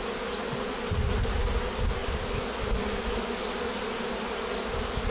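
Steady buzzing of a mass of honey bees over an open hive. A few low bumps come between about a half and two and a half seconds in, as a brood frame is worked loose with a hive tool and lifted out.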